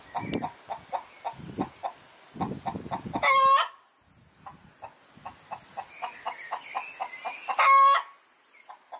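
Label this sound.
chicken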